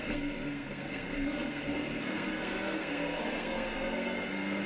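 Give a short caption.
Inside the stripped cabin of a BMW 2002 race car, its four-cylinder engine is run hard on track. The engine note climbs in pitch and drops again over and over as the driver shifts and lifts. The car is being short-shifted as much as possible because of an ongoing overheating problem.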